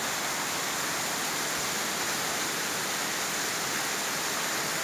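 Heavy rain pouring down in a tropical downpour, a steady even hiss.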